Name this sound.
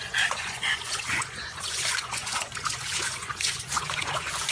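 water splashing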